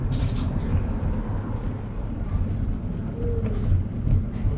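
Steady low rumble of a moving bicycle ride, wind and rolling noise, with a brief rattle about half a second in.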